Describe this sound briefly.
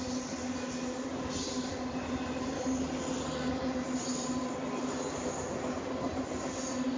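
Intermodal freight train's flatcars rolling steadily past with a constant rumble and hum, and brief high-pitched wheel squeals now and then.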